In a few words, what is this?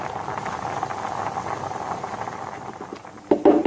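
potato masher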